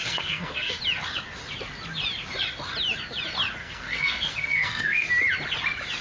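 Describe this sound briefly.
Birds chirping all around.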